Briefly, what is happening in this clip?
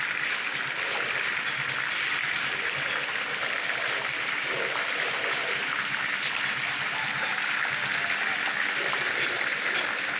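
Tofu deep-frying in large woks of hot oil.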